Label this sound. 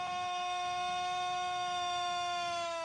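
commentator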